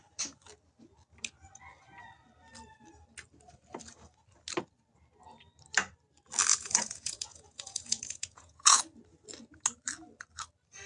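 Close-up chewing and crunching of crispy chicharon (fried pork rind) with rice, eaten by hand: scattered crisp crunches and mouth clicks, with the loudest crunches about six and a half and eight and a half seconds in.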